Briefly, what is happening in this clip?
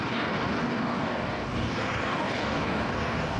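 City street traffic noise.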